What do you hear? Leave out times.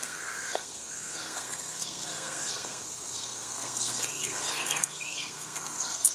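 Outdoor ambience of birds chirping and a steady high insect buzz. A few sharp clicks come from a bicycle's seat-post quick-release clamp being worked by hand.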